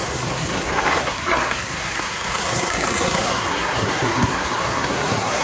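Motor scooter running along a street at road speed: steady engine hum under road and wind noise, heard from the rider's seat.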